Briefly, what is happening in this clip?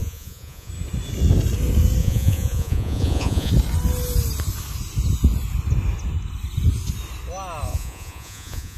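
Gusty wind rumbling on the microphone, with the faint whine of a small radio-controlled plane's motor and propeller rising and falling in pitch as it flies past overhead.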